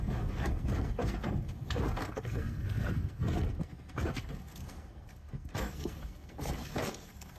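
McLaren 765LT crashing off the end of a runway onto grass, heard from inside the car: a rapid series of heavy thumps and bangs over a low rumble, thinning out and fading over the last few seconds.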